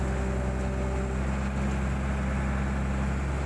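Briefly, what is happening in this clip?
Mitsubishi 120 excavator's diesel engine running steadily under working load.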